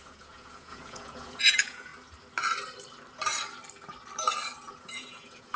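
Spoon and fork scraping and clinking on a ceramic plate of cooked vegetables: quiet at first, then about six short scrapes spaced under a second apart.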